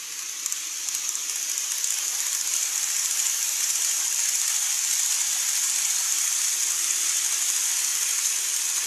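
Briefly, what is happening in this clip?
N-gauge model train running on its track: a steady high hiss of wheels and motor.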